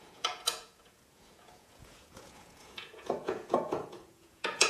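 Light metallic clicks and knocks, some with a short ring, as the disc sander's table is fitted and tightened by hand: two near the start, then a cluster of several toward the end.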